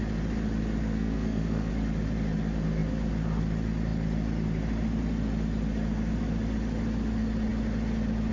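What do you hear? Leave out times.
Vehicle engine running steadily at low speed, heard from inside the cab as it crawls along a rough dirt track: a low, even drone that neither rises nor falls.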